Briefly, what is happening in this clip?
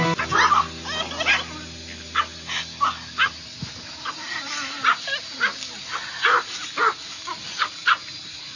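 Several small dogs yapping in short, high barks, many in quick succession, while they chase each other in play.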